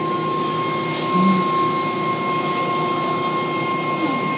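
Automatic tunnel car wash machinery running, heard from inside a car: a steady mechanical drone with a constant high whine, and a brief hiss about a second in.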